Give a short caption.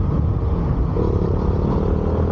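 Yamaha MT-15's single-cylinder engine running at road speed, its pitch rising and falling with the throttle, under a steady rush of wind on the microphone.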